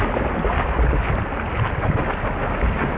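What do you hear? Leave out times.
Pool water heard underwater as a swimmer's front-crawl strokes and kick churn past: a steady bubbling, crackling rush of water with many small pops and a low rumble.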